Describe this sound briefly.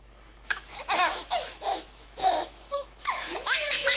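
Baby laughing in repeated bursts of giggles and belly laughs, with short pauses between the bursts.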